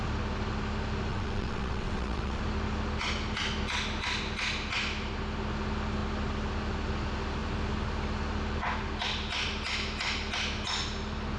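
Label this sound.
hand tool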